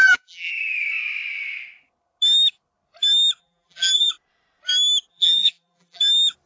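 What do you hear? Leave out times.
Bird calls.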